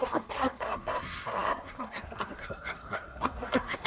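Farmyard ducks quacking, mixed with many short scuffs and clicks.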